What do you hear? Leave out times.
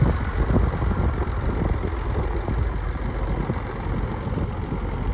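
Scania R114 truck's 11-litre six-cylinder diesel running steadily while the truck is driven slowly away and back.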